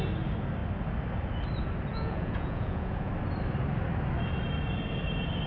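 Rush of congested road traffic, mostly motorbikes and cars, a steady low engine rumble throughout. Vehicle horns sound briefly at the start and again near the end.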